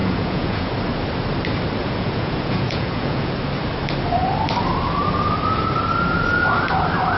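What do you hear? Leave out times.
A siren, faint: its pitch rises steadily.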